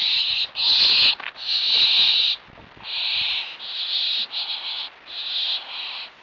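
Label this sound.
barn owl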